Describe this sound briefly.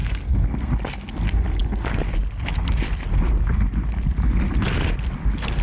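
Seawater splashing and sloshing around a camera held at the surface in breaking surf. Irregular splashes come over a constant deep rumble of water and wind buffeting the housing.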